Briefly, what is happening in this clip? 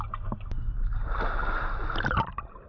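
Water gurgling and churning around a submerged camera, a dense steady wash of bubbling with a faint steady whine over it.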